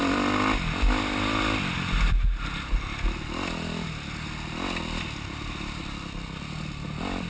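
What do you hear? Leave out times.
Off-road motorcycle engine revving up and down as it rides a rough woods trail, with clattering and sharp knocks from the bike bouncing over the ground.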